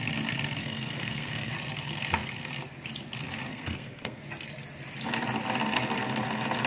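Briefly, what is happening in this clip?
Kitchen tap water running steadily into a sink and splashing over squid being rinsed by hand in a plastic colander, with a few light knocks.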